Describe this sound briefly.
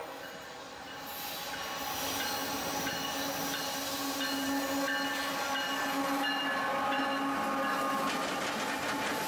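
Air horn of an approaching Norfolk Southern freight, led by the Lehigh Valley heritage ES44AC locomotive.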